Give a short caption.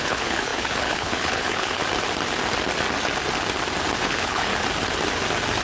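Heavy tropical rain pouring onto a flooded street, a steady dense hiss.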